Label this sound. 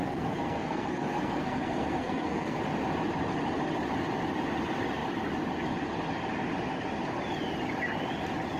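power saw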